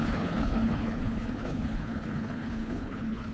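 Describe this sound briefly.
A car passing close by on a residential street.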